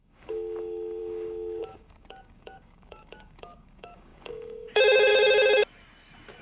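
Telephone dial tone held for about a second and a half, then a quick run of touch-tone keypad beeps as a number is dialled. About five seconds in comes one loud trilling phone ring, lasting about a second.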